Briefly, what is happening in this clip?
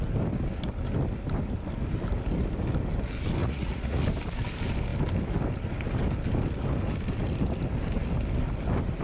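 Steady wind noise buffeting the microphone, a dense rumble heaviest in the bass.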